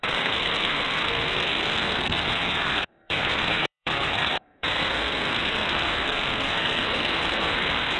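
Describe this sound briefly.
Loud, steady static hiss that drowns everything else and cuts out suddenly for a moment about a dozen times.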